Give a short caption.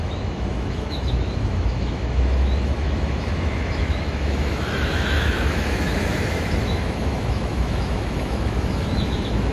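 Outdoor ambience.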